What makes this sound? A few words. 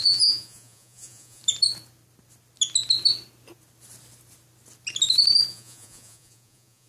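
monkey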